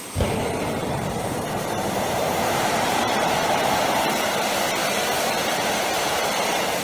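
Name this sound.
jet turbine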